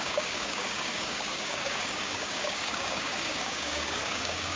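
Steady rush of running water, an even hiss with no break.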